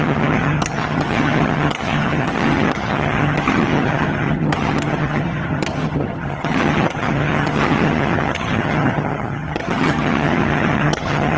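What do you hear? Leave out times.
Fireworks going off in a dense, continuous barrage: many overlapping bangs, pops and crackles with no pause.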